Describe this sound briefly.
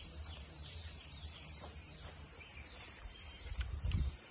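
Steady high-pitched drone of insects in a mango orchard, with a bird's short falling chirps repeating over it.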